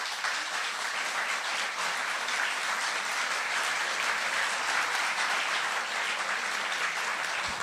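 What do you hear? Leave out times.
Audience applauding after a reading, a dense steady clapping that starts abruptly and keeps on without letting up.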